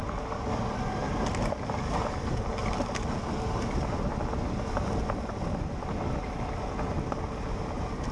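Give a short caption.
Motorcycle engine running steadily at low road speed, mixed with wind buffeting on the microphone and tyres crunching over a gravel road.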